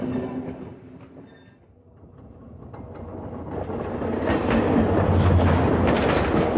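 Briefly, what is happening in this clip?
Train wheels rolling on track, a steady rumble with a rapid clickety-clack over the rail joints.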